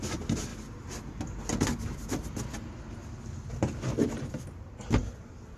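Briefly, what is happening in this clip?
Irregular knocks, clunks and scrapes of things being handled around a car trunk's spare tire and jack.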